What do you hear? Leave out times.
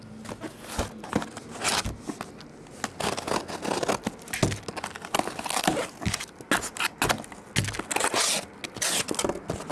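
Plastic shrink wrap on a trading card box being cut with scissors and pulled off. It crinkles and scrapes.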